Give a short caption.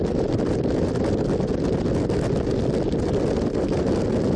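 Motorcycle cruising at a steady road speed: engine running evenly under constant wind noise on the microphone, with no change in revs.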